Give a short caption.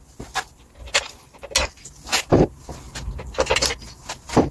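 Irregular metallic clinks and knocks of tools and engine parts being handled as the crankshaft is taken out of a Citroen Saxo engine block, with a few heavier thuds among them.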